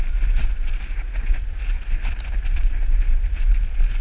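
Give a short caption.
Wind buffeting the microphone of a camera on a moving road bike: a steady, heavy rumble, with a hiss of tyres on tarmac above it.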